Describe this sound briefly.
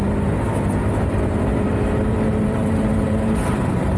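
Track car's engine heard from inside the cabin under hard acceleration.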